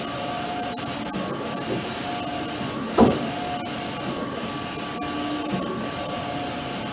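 Wide-format inkjet banner printer running, its print-head carriage whirring back and forth in passes of about a second each. A single short, loud thump about two and a half seconds in.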